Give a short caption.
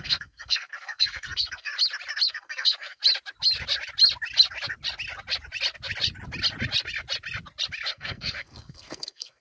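Chukar partridges calling.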